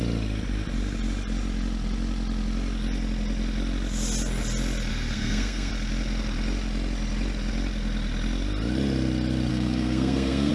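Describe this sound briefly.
Honda CBR sportbike engine idling steadily at a stop.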